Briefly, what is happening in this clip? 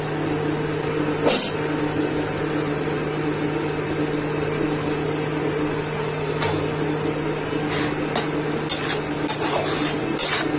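Thick prawn curry simmering in a metal pan over a steady hum.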